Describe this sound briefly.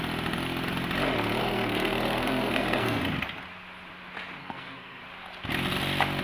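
Small 24cc two-stroke engine of an Echo backpack brush cutter, run on test.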